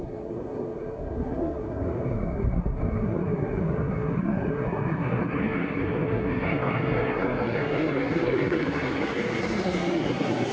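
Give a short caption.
Airbus A321-211 airliner's CFM56 turbofan engines on final approach.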